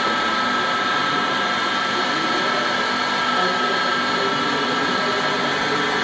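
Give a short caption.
Small bench drill press for circuit boards switched on with a click, its motor running with a steady high whine.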